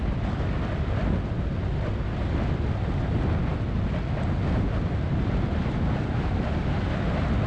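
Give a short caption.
Steady wind rush buffeting the microphone of a moving rider, over a vehicle's running and road noise, without a break.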